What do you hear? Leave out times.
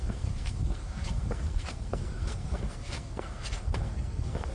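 Footsteps of a hiker walking a trail.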